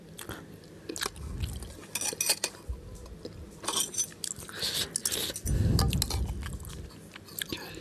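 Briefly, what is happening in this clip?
Close-miked eating: spicy soupy Maggi instant noodles slurped up from the bowl and chewed, in repeated irregular mouthfuls, with a few short clicks between them.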